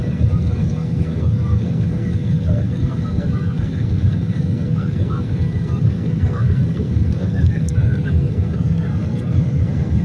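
Steady low rumble of an airliner's cabin noise in flight, with a faint steady whine above it.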